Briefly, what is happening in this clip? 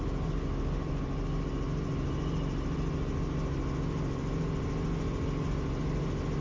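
Helicopter engine and rotor running steadily: a constant, unbroken drone with a steady low hum.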